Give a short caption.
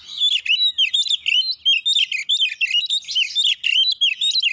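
Oriental magpie-robin singing.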